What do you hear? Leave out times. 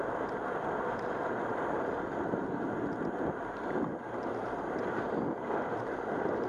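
Steady rushing of wind on a bicycle-mounted camera's microphone, mixed with tyre noise on the asphalt trail as the bike rolls along.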